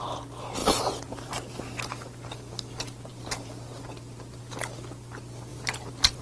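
Steamed red snow crab shell being cracked and picked apart by hand: scattered sharp cracks and crunches, busiest near the end, over a faint steady hum.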